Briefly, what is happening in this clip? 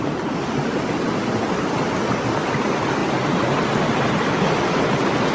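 Fast-flowing river rushing over rocks in whitewater.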